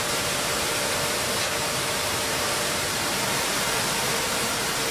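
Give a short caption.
Steady loud noise of a stone flour mill plant's machinery running.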